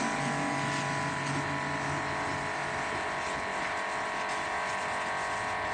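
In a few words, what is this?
pressure washer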